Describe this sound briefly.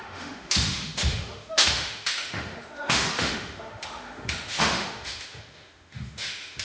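Kendo sparring: a run of sharp cracks and thumps from bamboo shinai striking and clashing against armour and from bare feet stamping on the wooden dojo floor, about seven or eight at irregular gaps. Shouts from the fencers come between them.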